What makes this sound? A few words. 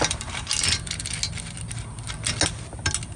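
pliers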